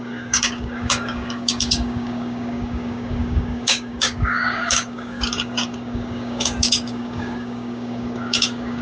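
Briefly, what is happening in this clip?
Torque wrench working the connecting-rod nuts of a small-block Chevy, being torqued to 45 lb-ft: scattered sharp metallic clicks and short ratcheting rasps, over a steady low hum.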